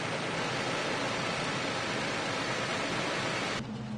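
Pickup truck engine idling under the open hood, a steady dense running noise, with the alternator charging the battery. The noise stops abruptly near the end, leaving a quieter low steady hum.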